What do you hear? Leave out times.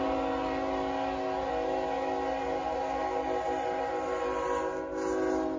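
Diesel freight locomotive air horn sounding a chord of several notes: two long blasts.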